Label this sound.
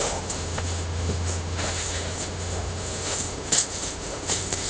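background noise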